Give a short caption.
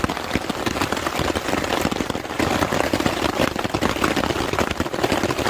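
Rain falling on a camping tarp overhead: a dense, irregular patter of many separate drop hits over a steady hiss.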